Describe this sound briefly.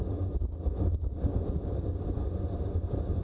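Steady, loud wind rush on a bike-mounted camera's microphone while riding a road bike at race speed.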